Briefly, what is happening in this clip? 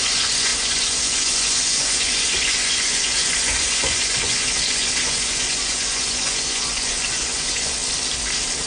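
Skin-on duck pieces sizzling in hot fat in a frying pan as they are seared and browned, a steady hiss.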